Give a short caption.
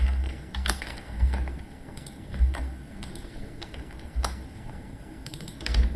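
Typing on a computer keyboard: irregular keystroke clicks in short runs with brief pauses.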